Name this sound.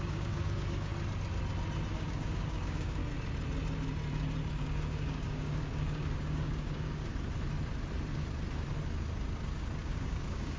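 tractor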